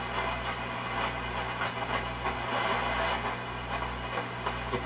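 Shortwave reception from a Grunow 1191 all-wave tube radio's speaker: steady static and hiss with a faint voice breaking through, over a low hum that dips about once a second.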